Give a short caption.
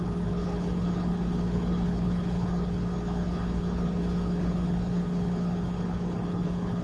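Carrier floor-standing air conditioner/heater running.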